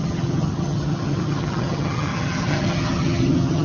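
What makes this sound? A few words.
traffic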